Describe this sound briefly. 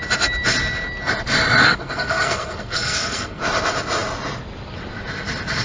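A person breathing hard in short, uneven pants and gasps, the breath of someone frightened. A faint, steady high tone sits underneath.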